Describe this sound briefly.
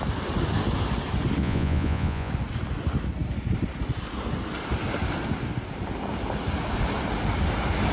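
A low steady hum, likely a vehicle engine running.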